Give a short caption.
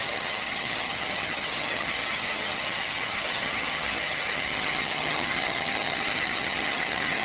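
Vertical band sawmill running steadily, its blade sawing through a teak log, a constant machine noise with a steady high whine over it.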